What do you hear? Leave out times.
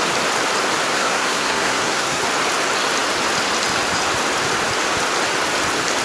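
Steady, even hiss of water.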